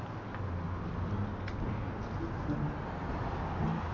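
Steady street noise of road traffic running along the road beside the pavement.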